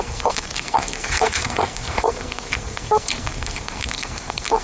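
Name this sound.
meerkat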